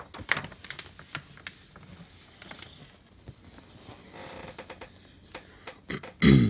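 Paper handling as magazine pages are turned: a quick run of small clicks and rustles, then fainter scattered rustling, with a short vocal sound from the man a little before the end.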